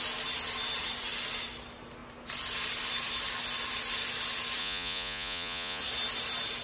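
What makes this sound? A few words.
electric ratchet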